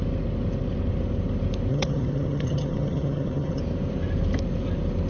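A motor vehicle's engine running steadily at low speed, a constant low hum, with a few faint clicks.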